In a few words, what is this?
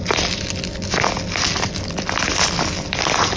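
plastic bag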